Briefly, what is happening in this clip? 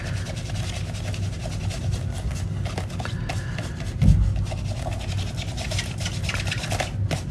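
Foam dauber dabbing and rubbing paint through a plastic stencil onto a paper journal page: dense, quick scratchy taps.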